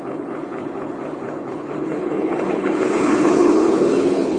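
An RC dump truck's sound module plays a simulated truck engine as the truck drives in high gear; the engine sound swells to its loudest about three to four seconds in, then eases off.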